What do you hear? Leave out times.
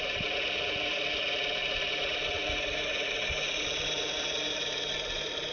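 Quadcopter in flight whose onboard MrRCSound V4.1 sound system plays a simulated helicopter engine sound through transducers mounted on a foam resonator, mixed with the whir of the quad's motors and propellers. The sound holds steady.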